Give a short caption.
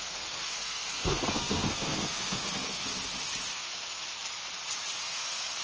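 Heavy rain pouring steadily.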